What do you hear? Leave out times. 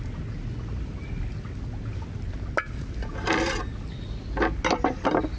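Thick béchamel sauce being poured from a cast-iron pan into a clay dish, with faint birdsong over a low outdoor rumble.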